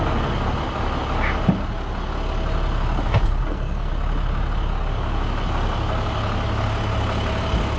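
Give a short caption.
Roll-off truck's diesel engine idling steadily, with a few sharp knocks.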